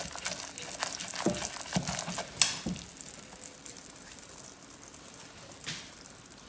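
Hot caramel sizzling and crackling, with sharp clicks like a spoon against metal. The crackling is busiest for about three and a half seconds, then dies down to a faint hiss with one more soft crackle near the end.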